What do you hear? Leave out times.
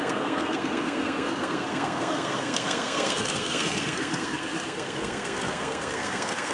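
Model freight train rolling past on the layout track close by, a steady rumble and clatter of its wheels on the rails.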